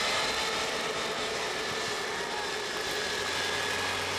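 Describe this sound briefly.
Boeing 777's twin Pratt & Whitney PW4084 turbofan engines running at low power just after start.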